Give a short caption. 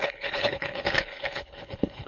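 Handling noise from a camera held underwater in a shallow creek.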